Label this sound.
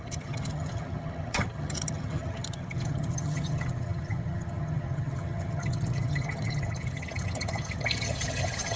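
coolant draining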